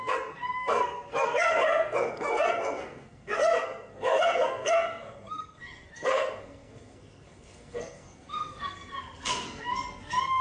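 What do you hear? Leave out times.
Fifteen-day-old Kanni puppies whining and yelping, with high-pitched cries coming in bouts of several calls and short pauses between the bouts.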